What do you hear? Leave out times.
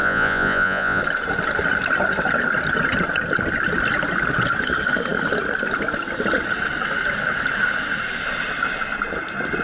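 Underwater sound of scuba diving: gurgling and crackling of regulator bubbles.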